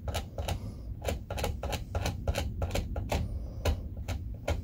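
Small screwdriver tip scraping the insulation off the end of a projector's color wheel cable to expose the wires: a quick, slightly uneven series of short scratchy ticks, about three a second.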